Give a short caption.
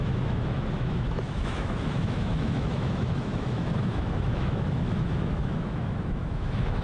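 Ocean surf breaking on a sandy beach and against rocks, a steady wash of waves.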